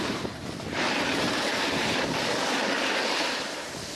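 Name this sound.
snow sliding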